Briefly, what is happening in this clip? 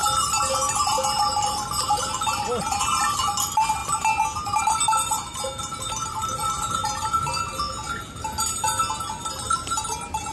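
Neck bells on a flock of goats ringing continuously as the animals move and jostle together, with a few short bleats.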